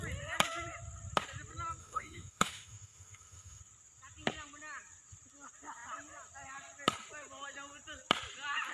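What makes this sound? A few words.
knocks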